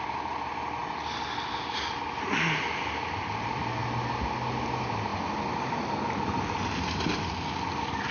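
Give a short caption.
Fire engine idling steadily.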